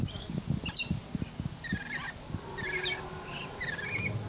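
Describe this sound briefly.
Lories calling: short, shrill chirps and squawks, some in quick runs, scattered throughout.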